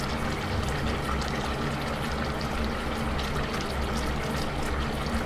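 Coconut milk and muscovado sugar mixture bubbling at a simmer in a pan: steady bubbling with many small pops.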